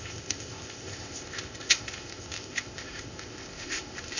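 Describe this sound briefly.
Metal spoon scraping aloe vera gel off a cut leaf into a glass bowl.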